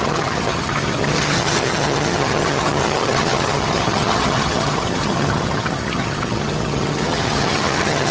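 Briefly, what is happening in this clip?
Small sea waves breaking and washing up a pebble beach.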